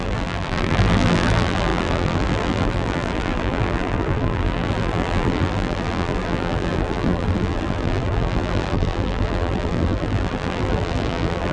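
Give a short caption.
Loud rushing whitewater of a river rapid, with waves splashing over the bow of a whitewater kayak as it is paddled through, heard close up from the paddler's head-mounted camera.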